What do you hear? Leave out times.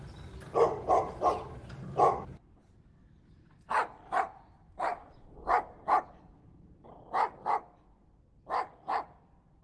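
Dog barking.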